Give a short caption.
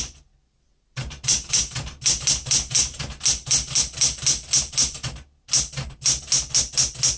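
Smith-Corona Galaxie Deluxe manual typewriter being typed on.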